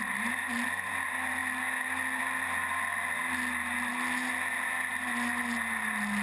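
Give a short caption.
Mini jet boat's engine running under way, its pitch rising and dipping again and again as the throttle changes.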